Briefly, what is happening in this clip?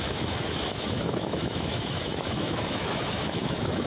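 Wind noise on the microphone of a moving motorcycle, with the bike's engine and road noise underneath, holding steady.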